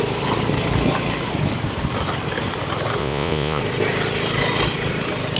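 Steady engine hum and road noise from a moving vehicle, with faint rattles now and then.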